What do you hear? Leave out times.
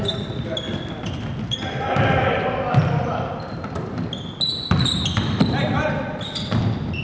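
Basketball game on a hardwood gym floor: sneakers squeak in short, high chirps again and again, and the ball bounces, with the sound echoing in the hall.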